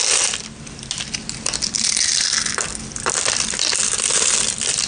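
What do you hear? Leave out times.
Dry, hard soap curls crunching, cracking and snapping as a hand crushes them, in spells of dense crackling with short quieter gaps between them.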